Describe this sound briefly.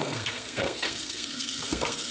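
Kitchen tap running into a sink while plates are washed by hand, with repeated clinks and knocks of dishes against the sink and each other.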